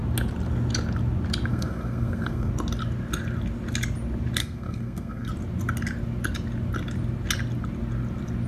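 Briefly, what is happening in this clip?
Close-miked gum chewing.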